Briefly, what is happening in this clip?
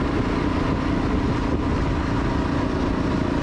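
Kawasaki KLR 650 single-cylinder engine running steadily at road cruising speed, with wind noise on the microphone.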